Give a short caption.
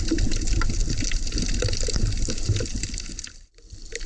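Underwater sound: muffled water movement with fine crackling.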